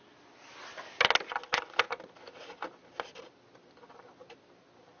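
Plastic engine cover of a Hyundai V6 being worked down onto its mounts by hand: a scraping rub about half a second in, then a quick run of sharp clicks and taps of hard plastic, with a few more taps near the end.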